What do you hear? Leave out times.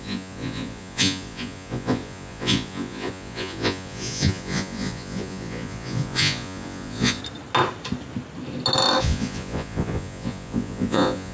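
Die-cast Majorette Jeep Cherokee sheriff toy car being handled and pushed on a wooden tabletop: irregular small clicks and knocks of its wheels and body on the wood.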